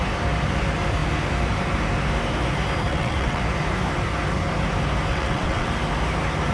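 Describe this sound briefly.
Harsh amplified noise from a contact-miked angle grinder cutting through a car tire, mixed with a contact-miked calculator scraped on sandpaper. It is a dense, unbroken wall of noise at a steady level, with slow wavering rises and falls in pitch near the top.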